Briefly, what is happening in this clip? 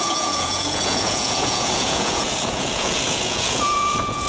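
JCB 540 Loadall telehandler's diesel engine running as it loads grain.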